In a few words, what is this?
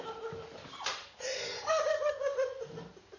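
woman crying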